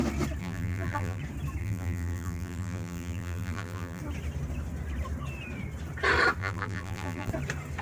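Poultry clucking faintly over a low steady hum, with one louder call about six seconds in and a shorter one near the end.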